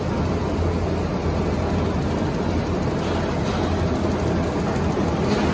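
Six-colour flexographic printing press running: a steady mechanical hum with a low drone, unchanging in level.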